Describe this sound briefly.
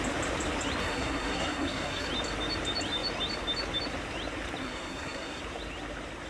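Small mountain stream running over rocks, with birds calling over it: repeated short upward-sweeping chirps and brief high trills.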